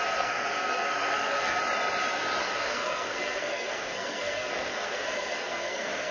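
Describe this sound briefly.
Craft heat tool (embossing heat gun) blowing steadily, a rush of hot air with a steady whine from its fan, drying a freshly water-sprayed ink panel.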